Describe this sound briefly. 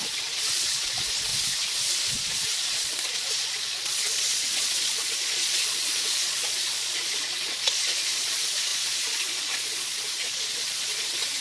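Marinated chicken fillets sizzling on an electric grill plate: a steady hiss, with a faint low hum underneath.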